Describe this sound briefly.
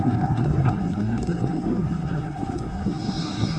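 Scuba divers' exhaled bubbles gurgling and rumbling underwater, with a short hissing gush of bubbles a few times.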